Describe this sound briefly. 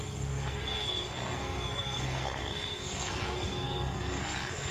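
Mikado Logo 600SE electric RC helicopter in aerobatic flight: a steady rotor hum under a high motor whine, with the blades' whoosh swelling and fading several times as it flips and turns.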